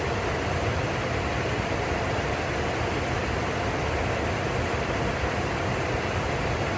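Steady rushing of whitewater rapids at the Potomac River's Great Falls, an even, unbroken roar of falling and churning water.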